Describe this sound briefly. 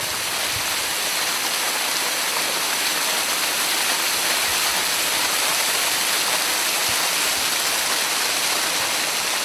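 Water from a snowmelt-fed transient waterfall pouring and splashing down rock cliffs as a steady rush.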